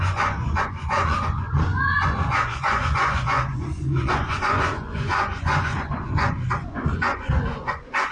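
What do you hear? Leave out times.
Rapid, repeated scraping and knocking as termite-eaten wooden ceiling framing is pried and scraped off by hand.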